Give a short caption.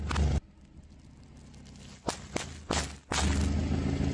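Car tyre rolling slowly over objects on asphalt, crunching and crackling them, with many sharp cracks and pops, over the car's engine running at low speed.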